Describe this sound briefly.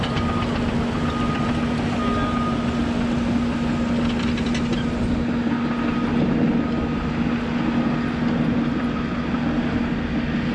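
Engines running steadily with a constant low hum, while a backup alarm on heavy landfill machinery beeps on and off in short runs.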